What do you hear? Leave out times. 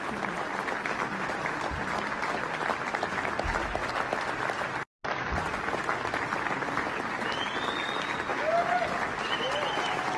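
A large theatre audience giving a standing ovation: dense, steady applause from hundreds of hands in a big hall.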